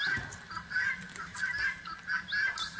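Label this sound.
poultry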